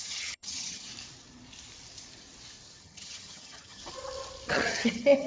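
Water spraying from a garden hose with a steady hiss while a dog snaps and splashes at the stream; it gets louder and busier near the end.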